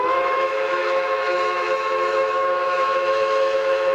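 Steam locomotive's whistle blowing one long, steady blast, a chord of several notes sounding together.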